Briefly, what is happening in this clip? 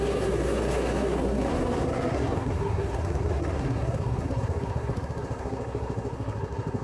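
Small gas engine of a Timbery M100 portable band sawmill running at full speed as the band blade saws through a log.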